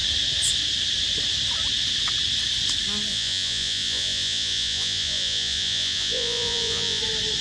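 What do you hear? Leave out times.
Steady, high-pitched chorus of insects droning without a break, over a low rumbling background.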